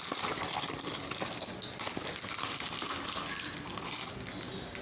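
Crinkling and rustling of plastic packaging being handled, with a few light clicks, dying away over the last second or so.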